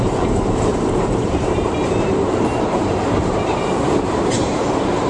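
Loud, steady rumble of a New York City subway train running, heard from inside the car, with a few brief high squeals from the train.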